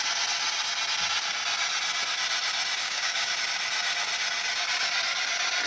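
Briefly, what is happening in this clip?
Steady static hiss from a phone's small speaker, thin and without bass, as from a ghost-box app playing between questions.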